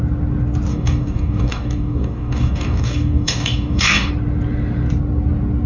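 Double-sided tape being handled and pressed along the edge of a wooden picture frame: scattered short crackles and clicks, with two sharper, louder crackles about three and a half and four seconds in. A steady low hum runs underneath.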